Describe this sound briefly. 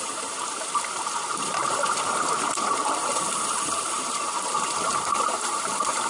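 Underwater sound of scuba divers breathing through their regulators: a steady bubbling hiss from the exhaled bubbles, with scattered sharp clicks.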